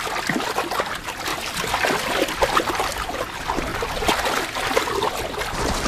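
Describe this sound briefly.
Water splashing and trickling as African elephants wade and feed in shallow river water, with many small, irregular splashes.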